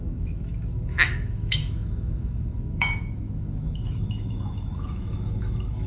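A glass tumbler clinks three times, the last with a short ring, then liquor is poured from a bottle into it with a faint trickle.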